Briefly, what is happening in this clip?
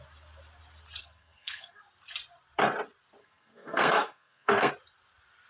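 A spatula scraping and stirring squid rings in adobo sauce in a nonstick wok.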